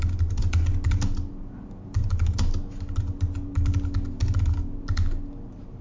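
Typing on a computer keyboard: a quick run of key clicks, a short pause about one and a half seconds in, then a second run of typing.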